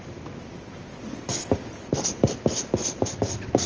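Pen writing on a pad of paper: after a quiet first second, a quick run of about ten short pen strokes.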